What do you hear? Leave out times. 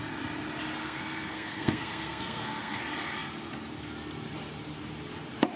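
A kitchen knife cutting the rind off a pumpkin.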